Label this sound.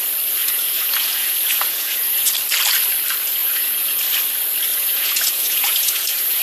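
water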